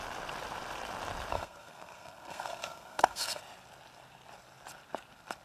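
A steady hiss of the stew bubbling in the cook pot over the alcohol burner. It cuts off suddenly about one and a half seconds in, followed by a few light metallic clinks and ticks, one of them ringing, as the pot is lifted off the stove by its wire handles.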